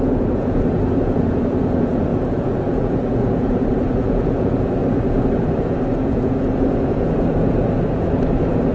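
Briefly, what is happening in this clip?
Steady road and engine noise inside a moving car's cabin, an even low rumble without change.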